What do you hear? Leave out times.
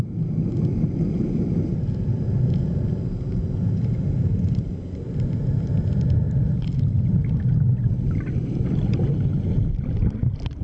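Underwater recording noise: a steady low rumble, with a few faint sharp clicks here and there.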